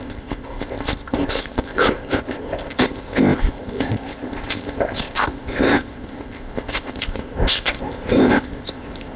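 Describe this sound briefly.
Close-miked eating of sesame-paste glass noodles: irregular wet slurps and chewing.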